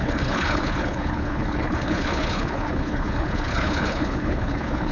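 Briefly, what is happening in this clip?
The engine of a 1964 Kenworth self-loading log truck idling steadily.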